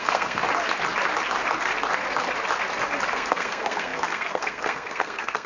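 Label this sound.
audience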